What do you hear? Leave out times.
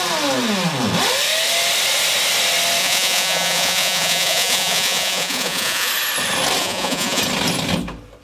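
Corded electric drill boring into ceramic wall tile.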